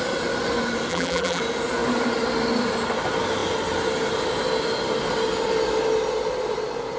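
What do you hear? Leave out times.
Long multi-car passenger train passing close by on an electrified main line.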